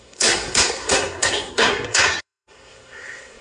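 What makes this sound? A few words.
knocking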